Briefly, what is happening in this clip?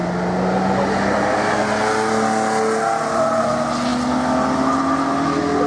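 Several cars, including a small hatchback, a classic Porsche 911 and a VW van, driving through a corner of the Nordschleife one after another. Their engines run with overlapping tones that rise and fall slowly as they change speed.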